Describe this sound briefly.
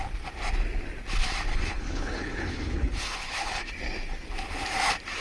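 Snowboard sliding and scraping over packed, tracked snow, with wind buffeting the camera microphone.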